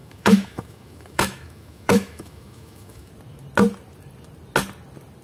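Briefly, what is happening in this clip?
Hatchet chopping a point onto a wooden stake.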